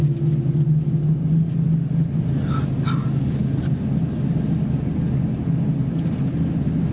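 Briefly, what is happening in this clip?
Airbus A350-900 cabin noise while taxiing: the steady rumble of its Rolls-Royce Trent XWB engines at taxi power, heard from inside the cabin, with a low droning hum that shifts in pitch a few times.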